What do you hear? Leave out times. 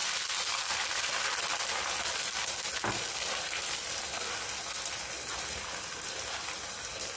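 Beaten eggs sizzling in hot coconut oil in a non-stick pan while a wooden spatula pushes them into large scrambled folds.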